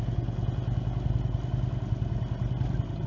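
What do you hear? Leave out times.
Harley-Davidson Road King's V-twin engine running at a steady speed, a deep low rumble heard close up from the bike.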